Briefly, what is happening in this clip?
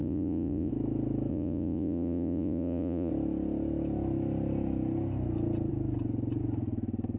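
Yamaha Wolverine side-by-side's engine running at low speed while crawling over rock, its pitch rising and falling slightly, with a few light clicks and rattles.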